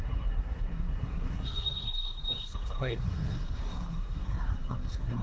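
Car interior noise while driving in traffic: a steady low engine and road rumble, with a steady high tone for about a second a second in and brief bits of voice in the second half.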